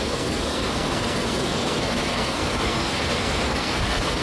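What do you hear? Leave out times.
Steady rush of a waterfall and stream, a loud even roar with a deep rumble underneath.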